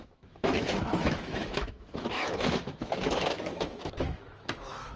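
Handling noise: irregular rustling, scraping and knocks as a wooden case and a board are carried and set down, starting suddenly about half a second in.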